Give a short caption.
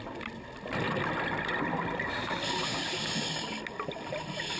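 Underwater audio of scuba breathing through a regulator.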